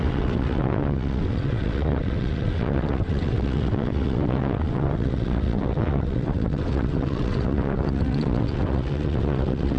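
Heavy wind buffeting on the microphone of a moving motorcycle, a loud, steady rush with the road and engine noise underneath.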